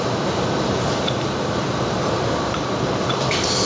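Steady rushing background noise, like a ventilation fan, with a few faint clicks as a chromoly rod end is turned on the threaded 7075 aluminium body of a toe arm.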